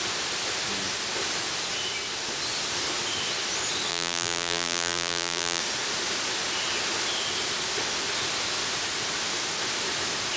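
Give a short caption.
Steady rushing roar of a tall waterfall falling onto rock, an even unbroken noise, with a few faint high chirps now and then.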